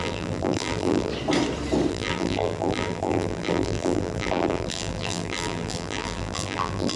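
Someone eating: a spoon and fork clicking and scraping against a bowl at irregular intervals, with chewing in between.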